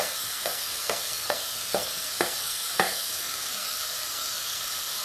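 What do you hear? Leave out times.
Minced meat sizzling steadily as it browns in a pot over high heat, still giving off its liquid.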